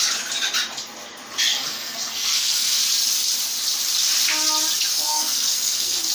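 Bathtub faucet running in a steady rush, growing fuller about a second in, as hair is rinsed under the stream.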